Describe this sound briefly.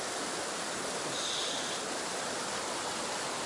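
Mountain stream rushing steadily over rocks in white-water rapids.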